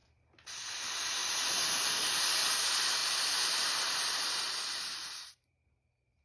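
Homemade smoke mixture lit by a match fuse, burning with a loud, steady hiss that starts suddenly about half a second in and cuts off abruptly about five seconds later as the mixture burns out.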